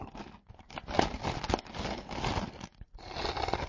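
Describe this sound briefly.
A drink slurped through a straw from a cup with ice. There is one short slurp.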